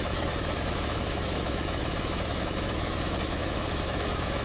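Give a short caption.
Homemade circular sawmill ripping teak logs lengthwise. A steady machine drone runs under a high whine from the big blade in the cut.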